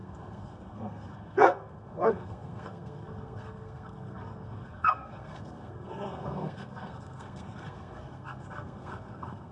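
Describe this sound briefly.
Dogs at rough-and-tumble play, barking in sharp single barks.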